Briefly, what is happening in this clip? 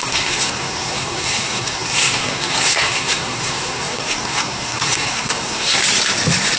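Paper being creased and pleated by hand: scattered crisp crackles, snaps and soft rustles as fingers pinch mountain and valley folds into a many-pleated sheet and collapse them together.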